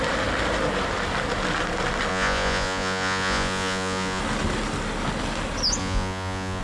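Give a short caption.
A distant motor vehicle passing.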